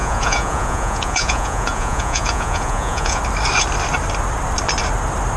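Sticks burning in a small wood-burning camping stove under a frying pan, crackling with irregular sharp clicks and one louder pop about one and a half seconds in. A steady low rumble of distant motorway traffic lies underneath.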